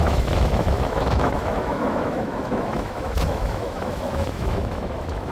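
Strong wind buffeting the microphone with a low rumbling, over the wash of sea surf breaking on rocks. The gusts are heaviest in the first second or so, then ease a little.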